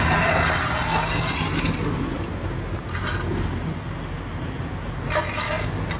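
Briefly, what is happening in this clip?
Truck engine running steadily with a low drone, with several short bursts of hiss or rattle over it.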